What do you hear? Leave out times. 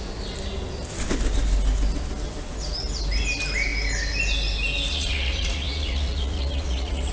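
Wild songbirds singing and chirping, many short phrases of high notes over a steady low hum.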